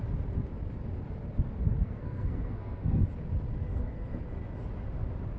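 Wind buffeting the microphone: a low, uneven rumble that swells in gusts, with faint steady tones behind it.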